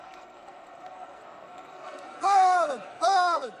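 Low stadium crowd murmur, then a man shouting twice near the end, each a loud call that falls in pitch.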